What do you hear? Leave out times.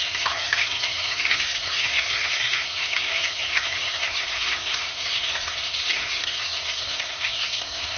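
Banana slices deep-frying in hot oil in a kadai.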